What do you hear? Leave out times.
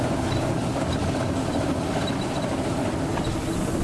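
TEM2 diesel shunting locomotive running along the track, its engine and wheels making steady noise.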